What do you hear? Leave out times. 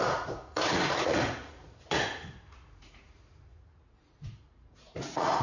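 Plastic sport-stacking cups (Speed Stacks) clattering rapidly as they are stacked up and down on a stacking mat in the cycle sequence.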